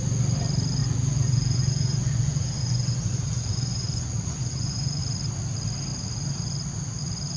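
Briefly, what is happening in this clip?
Insect chorus in jungle.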